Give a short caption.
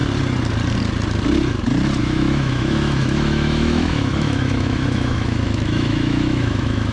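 450 four-stroke enduro dirt bike engine running continuously while being ridden, its pitch rising and falling with the throttle.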